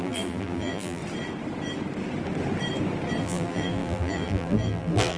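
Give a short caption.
Steady machine noise in an operating theatre.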